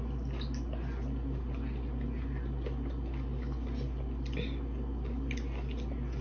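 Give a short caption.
Close-up chewing and wet mouth sounds of someone eating crisp cucumber slices, with scattered small crunches and clicks, over a steady low hum.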